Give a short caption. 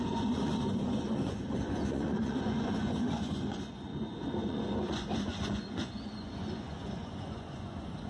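LHB passenger coaches rolling past at low speed on departure.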